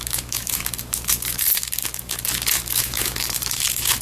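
Foil trading-card booster pack wrapper crinkling as it is opened by hand, a dense run of quick irregular crackles.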